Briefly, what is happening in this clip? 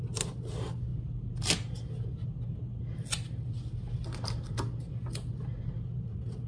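Masking tape being torn and pressed down by hand to hold a zipper in an embroidery hoop: scattered short crackly tears and rustles.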